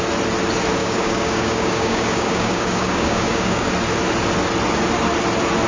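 Steady, loud rushing noise with a faint low hum beneath it, unchanging throughout.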